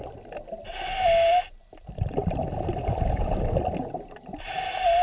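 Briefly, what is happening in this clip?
Scuba diver breathing underwater through a regulator, about nine breaths: each a short hiss of inhaling.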